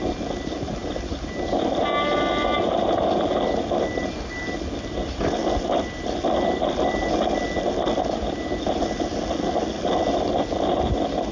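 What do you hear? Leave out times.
Class 33 diesel locomotive D6575 running as it moves slowly forward.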